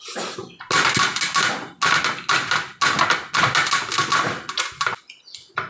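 Fingers scraping and tapping rice grains together on a metal plate, in a run of quick clicking strokes about once a second.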